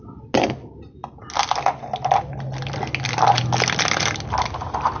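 Clear plastic wrap crinkling and crackling as a strip of cellophane-wrapped modelling clay sticks is pulled out of a plastic tub, after a single sharp click just under half a second in.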